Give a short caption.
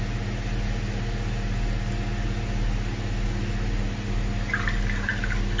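Painting gear being handled.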